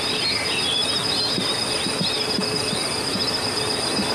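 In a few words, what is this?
jet engine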